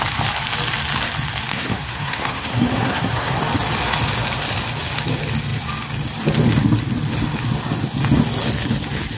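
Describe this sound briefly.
Egg and a burger bun frying in oil on a flat griddle (tawa), sizzling.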